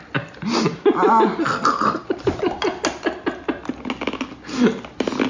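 Laughter and heavy breathing from people reacting to the burn of a very hot sauce, with a long run of quick laughing pulses in the middle.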